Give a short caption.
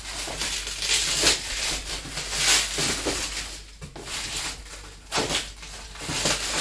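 Plastic wrapping film being torn and crumpled off cardboard boxes, with cardboard scraping and rustling and a few sharp knocks as the boxes are handled.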